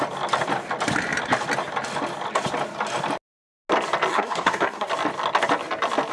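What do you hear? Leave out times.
Economy 4 HP hit-and-miss gas engine running close up, a dense steady mechanical clatter from its moving parts.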